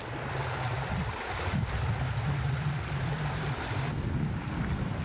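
Spring water gushing out of a corrugated roadside culvert pipe and splashing onto the stones below, a steady rushing noise, with wind rumbling on the microphone.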